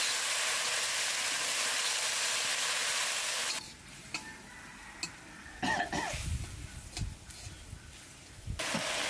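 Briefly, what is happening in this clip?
Metal spatula scraping and stirring in a steel kadai.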